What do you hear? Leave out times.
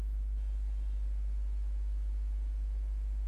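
Steady low electrical hum, like mains hum picked up by the recording, with no other sound over it.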